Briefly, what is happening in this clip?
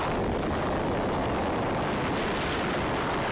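Loud wind rushing and buffeting over the microphone at road speed, with motorcycle engine and road noise mixed in beneath.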